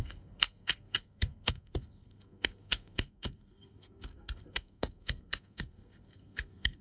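Granite pestle pounding cinnamon sticks in a granite mortar: a steady run of sharp knocks, about four a second, a little softer in the middle.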